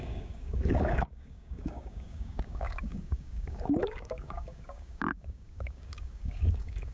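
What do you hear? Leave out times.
Underwater water noise against the camera housing as a line is hauled in by hand: two bursts of rushing, bubbling water, the first cutting off suddenly, with scattered clicks and knocks between them.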